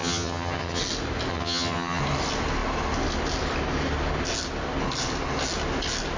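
Small socket ratchet tightening bolts: short bursts of ratchet clicks on the back-swings, unevenly spaced about twice a second, over a steady low hum.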